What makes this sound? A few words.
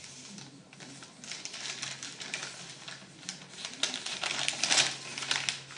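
newspaper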